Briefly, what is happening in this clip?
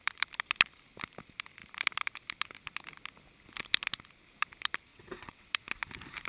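Heavy rain with raindrops hitting the camera directly, heard as irregular sharp ticks and taps over a hiss of rain falling on the wet street.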